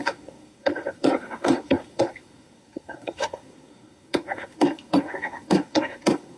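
Stylus tapping and scratching on a pen tablet while words are handwritten: a run of short, sharp clicks at an uneven pace.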